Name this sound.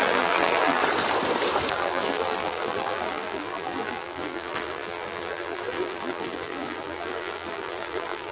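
river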